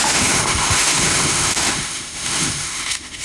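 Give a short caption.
Dry, papery outer skin of an amaryllis bulb being scraped and peeled off with a kitchen knife: crackly tearing and crinkling, with many short scrapes and clicks.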